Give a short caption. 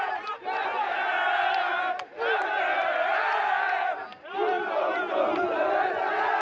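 A football team chanting and shouting together in a victory huddle, many men's voices in unison.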